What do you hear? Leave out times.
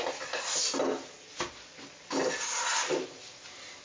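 Scraper working stiff shortcrust dough out of a stainless steel mixing bowl: a series of scraping, rubbing strokes against the bowl, with the dough put down on the worktop.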